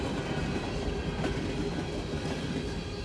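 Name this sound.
freight train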